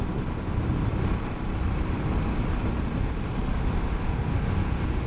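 Motorcycle on the move: a steady, loud engine drone mixed with wind rumble on the rider's microphone.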